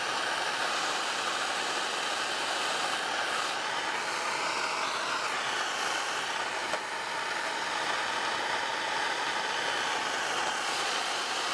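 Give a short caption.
Propane torch burning with a steady hiss, heating a copper pipe joint for soldering.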